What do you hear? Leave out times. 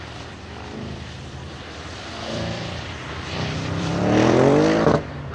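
Audi RS6 Avant drifting on wet asphalt.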